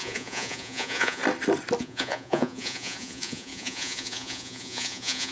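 A cardboard box is opened by hand and its contents pulled out, then a bubble-wrap bag is handled, with irregular crinkling and rustling and a few sharp clicks of cardboard and plastic.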